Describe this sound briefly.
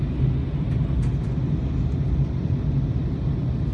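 Airbus A321 cabin noise at a window seat in flight: a steady, even rumble of engines and airflow, strongest low down. A few faint clicks stand out against it.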